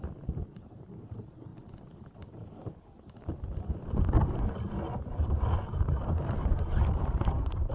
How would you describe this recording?
mild wind. diy "stick" contact microphone sticked into ground right at reed roots.